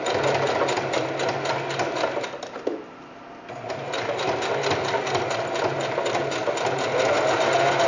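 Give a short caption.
Singer 4423 Heavy Duty sewing machine stitching a hair weft onto a wig cap.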